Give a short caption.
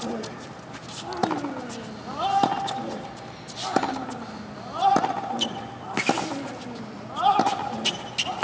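Tennis rally.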